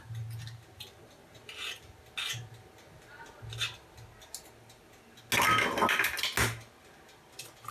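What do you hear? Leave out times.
Eggs being cracked and separated by hand over glass and ceramic bowls: scattered light clicks and taps of eggshell on the bowls.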